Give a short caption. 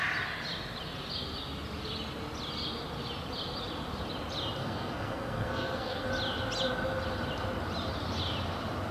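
Tram approaching on street rails.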